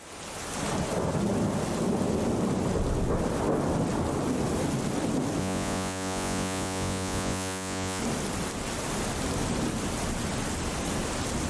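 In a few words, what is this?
thunderstorm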